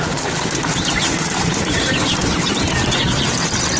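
A horse's hoofbeats on sand arena footing, soft and faint.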